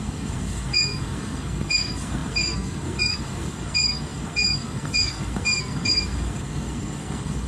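Touchscreen control panel of a Powerline washing machine beeping once for each key press as a password is entered: nine short, high beeps at irregular intervals over about five seconds. A steady low hum runs underneath.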